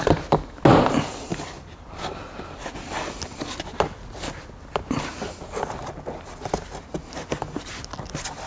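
Hard plastic car interior trim panel being pressed and worked into place by hand. There are a couple of small clicks, then one sharp knock about a second in, followed by faint scattered taps and rustling.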